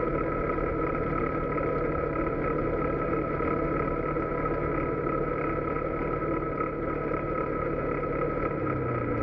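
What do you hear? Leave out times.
Polaris Sportsman 570 Touring ATV's single-cylinder engine running steadily under way on a gravel road.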